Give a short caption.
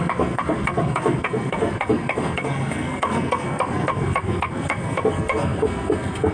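A cleaver chopping meat on a chopping block.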